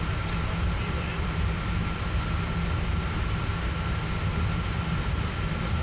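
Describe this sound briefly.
Cabin noise inside a Boeing 777-200ER taxiing: a steady low rumble from the engines at idle and the rolling airframe.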